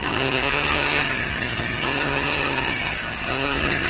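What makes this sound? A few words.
motorcycle engine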